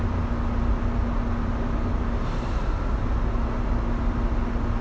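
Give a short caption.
Tokyu 2020 series commuter train heard from inside as it comes into a station: a steady low rumble and hum.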